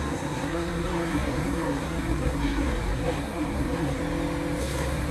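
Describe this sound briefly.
Steady mechanical hum at a few fixed pitches over a low rumble.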